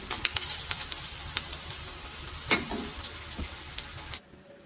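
Beef loaf frying in oil in a pan, sizzling steadily, with scattered clicks and scrapes of a wooden spatula stirring the pieces. The sizzle cuts off abruptly about four seconds in, leaving quiet room tone.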